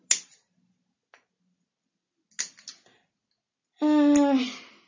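Plastic Lego bricks clicking as pieces are handled, in a few separate sharp clicks. A short falling hum of a voice comes about four seconds in.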